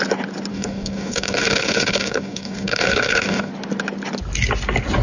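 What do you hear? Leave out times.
T8 Torx screwdriver turning small screws out of the metal plate inside an Apple AirPort Extreme router.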